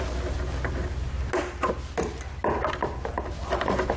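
Sharp plastic clicks and taps, about ten of them at irregular intervals, as the locking tabs and wiring connectors on the back of a 2020 Jeep Grand Cherokee taillight assembly are unlatched and pulled off.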